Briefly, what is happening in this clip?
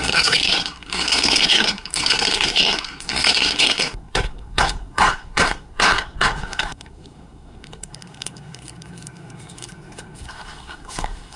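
Round ice cubes being knocked out of a plastic ice-ball tray, clattering into a plastic storage box in a series of loud bursts.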